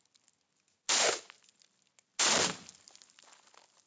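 Two shots from a Riley Defense AK-47 in 7.62x39mm, about a second in and again about a second and a half later. The second sets off a half-pound Tannerite exploding target, a heavier bang with a longer tail.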